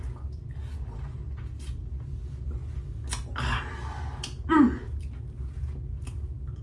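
Mouth sucking on a lime half: scattered wet lip and tongue clicks, with a short voiced sound about four and a half seconds in.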